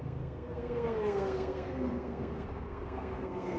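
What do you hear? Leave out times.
Ferrari Testarossa's flat-twelve engine revving up and down repeatedly as the car is driven hard.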